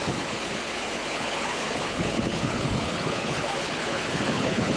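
Wind blowing across the microphone: a steady rushing noise with low gusts.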